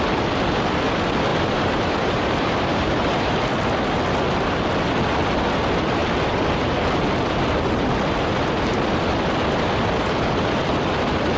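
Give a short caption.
Heavy wind noise on a bike-mounted action camera's microphone during a fast road-bike descent at about 55 to 65 km/h, a steady, even rush.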